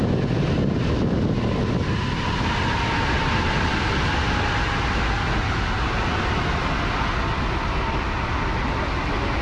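A high-power electric motorbike at highway speed: heavy wind rush on the microphone and road noise, with the electric motor's whine slowly falling in pitch as the bike slows under regenerative braking.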